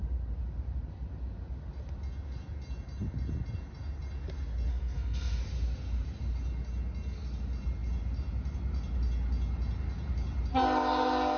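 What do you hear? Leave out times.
Diesel freight locomotive approaching with a low rumble.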